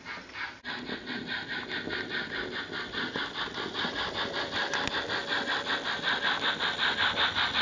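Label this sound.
steam locomotive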